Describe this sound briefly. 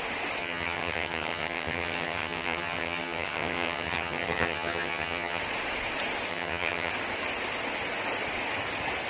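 Heavy rain falling steadily on a car's roof and windows, heard from inside the cabin.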